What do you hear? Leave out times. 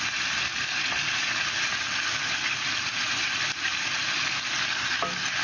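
Marinated pork ribs sizzling in hot butter in a frying pan as pieces are laid in one after another.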